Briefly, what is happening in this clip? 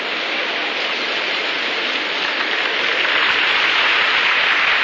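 Gymnastics arena crowd.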